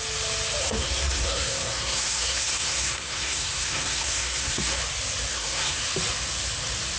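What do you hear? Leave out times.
Food frying and sizzling in a hot pan while it is stirred, with frequent sharp clicks and scrapes of a utensil against the pan.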